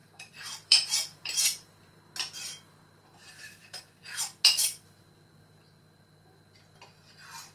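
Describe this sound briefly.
Cooking utensil clinking and scraping against a stainless-steel pot as chicken soup is stirred, in irregular knocks, over a steady low hum.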